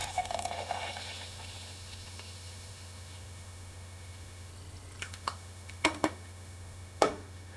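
A canned drink poured into a ceramic mug, followed by a few short knocks in the last two seconds, the loudest just before the end. A steady low hum runs underneath.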